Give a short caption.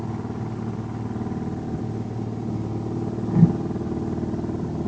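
Small boat outboard motor running at a steady speed.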